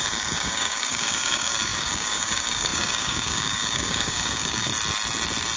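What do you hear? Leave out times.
Conventional fishing reel in free spool, the spool spinning in a steady whir as line pays out and the rig sinks toward the bottom.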